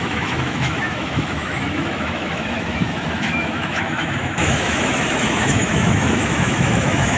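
Diesel engines of a tractor and a Preet 987 combine harvester running steadily close by. The sound gets louder a little over halfway through as the combine comes alongside the trailer.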